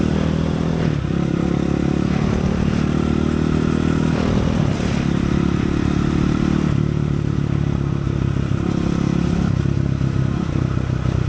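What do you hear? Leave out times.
Single-cylinder 450 cc four-stroke supermoto engine running under way, its revs rising and falling repeatedly as it is ridden, over a steady rushing hiss.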